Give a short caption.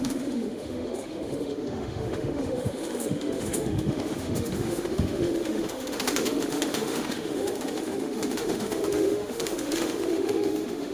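A loft full of domestic pigeons cooing continuously, many low coos overlapping.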